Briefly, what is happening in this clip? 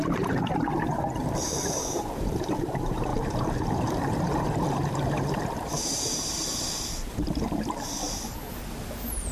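Underwater recording of a scuba diver breathing through a regulator.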